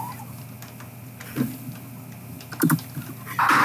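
Typing on a computer keyboard, with a few scattered key clicks over a steady low hum, and a louder, short rushing noise near the end.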